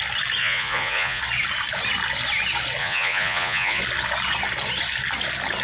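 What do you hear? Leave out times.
Runoff water spilling from a drain pipe into a pond after rain: a steady splashing trickle.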